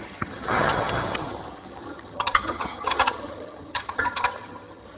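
Metal tools and engine parts being handled: a short rustle about a second in, then two quick clusters of sharp metallic clicks and clinks with a brief ring.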